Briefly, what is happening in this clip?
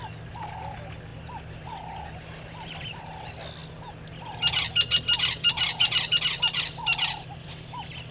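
Wild birds calling.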